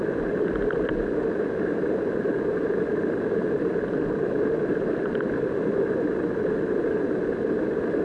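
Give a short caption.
Steady, muffled rush of river current heard underwater by a submerged camera.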